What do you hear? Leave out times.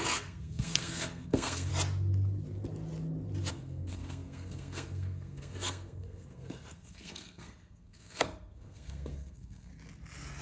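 Plastic spreader scraping white filler paste across the bare foam of a stripped surfboard blank, in repeated short strokes.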